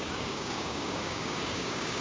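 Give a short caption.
Ocean surf breaking on a sandy beach: a continuous wash of water that swells and eases as successive waves come in.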